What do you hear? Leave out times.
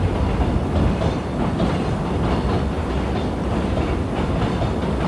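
Freight train's wagons rolling past in a steady rumble, with wheels clicking over the rail joints.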